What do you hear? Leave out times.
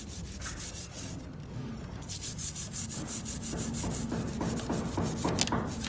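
Toothbrush scrubbing a rusty motorcycle drive chain wet with a petrol and dish-soap mix.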